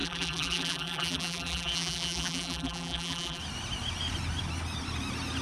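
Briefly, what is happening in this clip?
The electric drive motor and gears of a stock Radio Shack Enforcer RC truck whining as it runs in low gear.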